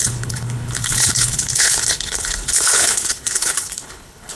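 A foil trading-card pack wrapper being crinkled and opened by hand. The crackling is loudest in two bursts about two and three seconds in, then dies away.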